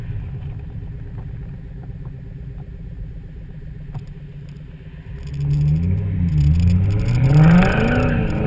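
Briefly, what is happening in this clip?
2003 SVT Mustang Cobra's supercharged 4.6-litre V8 driving along.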